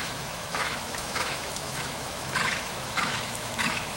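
Horse hoofbeats on the soft dirt footing of a riding arena: a regular run of footfalls, a little under two a second.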